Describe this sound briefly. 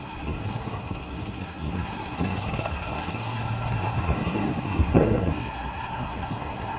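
2009 Blue Bird school bus engine running.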